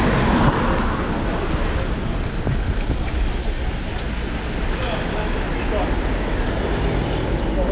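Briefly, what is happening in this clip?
Wind rushing over the microphone of a moving bicycle, a steady deep rumble, with town car traffic around it.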